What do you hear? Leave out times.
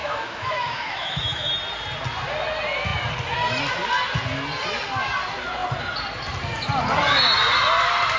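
Indoor volleyball play in a large, echoing gym: the ball being struck and bouncing, sneakers squeaking on the sport court, and players and spectators calling out and chattering.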